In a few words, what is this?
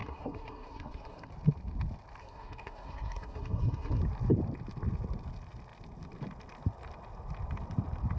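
water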